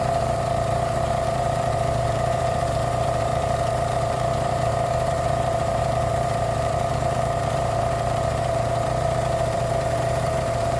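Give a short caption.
Motorboat engine running steadily at a constant pitch.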